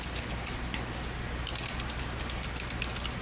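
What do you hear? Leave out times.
Typing on a computer keyboard.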